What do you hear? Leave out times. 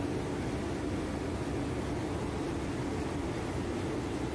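Steady, loud drone of a C-130 Hercules's four turboprop engines heard from inside the cargo hold, mixed with air rushing in through the open jump door. A steady low hum sits over a constant rushing noise.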